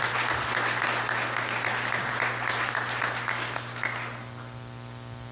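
Applause from an audience and a panel on stage, with a few sharp claps close by standing out; it dies away about four seconds in. A steady electrical hum runs underneath.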